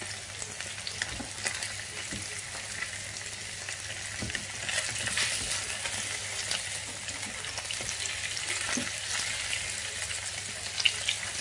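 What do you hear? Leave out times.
Syrniki (cottage-cheese pancakes) sizzling in oil in a nonstick frying pan, with a steady hiss and now and then a short tap or scrape of a plastic spatula as they are turned over.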